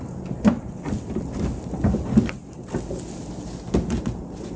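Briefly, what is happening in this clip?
Irregular knocks, bumps and rattles of a prop tiki hut's roof and poles being handled and fitted together as the roof is set onto its support poles.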